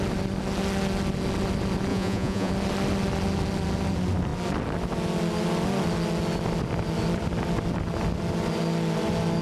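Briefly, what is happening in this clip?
DJI Phantom 2 quadcopter's motors and propellers humming steadily, heard from the GoPro mounted on the drone.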